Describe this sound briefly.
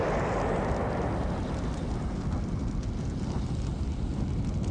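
Low rumble.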